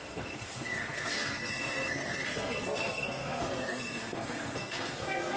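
Ponies' hooves clip-clopping on a paved track, amid the voices of a crowd.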